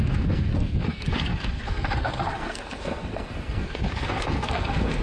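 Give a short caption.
Mountain bike descending a dirt trail: wind buffeting a bike-mounted camera's microphone over the rumble of the tyres on the ground, with frequent clicks and rattles from the bike.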